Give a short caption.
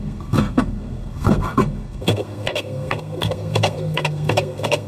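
Chef's knife chopping Korean wild chives (dallae) on a wooden cutting board. A few scattered knocks come first as the bundle is handled.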